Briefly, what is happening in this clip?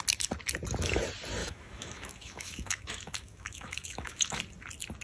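Capuchin monkey chewing fruit close to the microphone.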